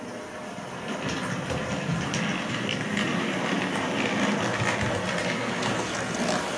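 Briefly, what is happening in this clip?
Model train running along the layout track, its motor and wheels making a steady rumble.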